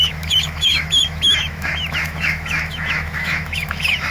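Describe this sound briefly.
A crowd of ducklings peeping continuously: many rapid, high, overlapping chirps.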